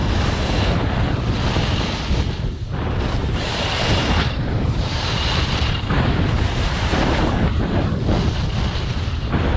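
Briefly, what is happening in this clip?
Skis carving turns on groomed, hard-packed snow at speed.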